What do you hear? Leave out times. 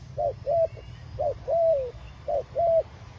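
Spotted doves cooing.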